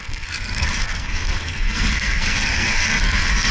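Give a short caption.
Skis sliding and scraping over snow, a crackly hiss with many small clicks over a low rumble of wind on the GoPro's microphone.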